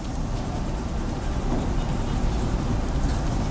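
A steady low rumble with a faint hiss, like engine or traffic noise, and no clear events in it.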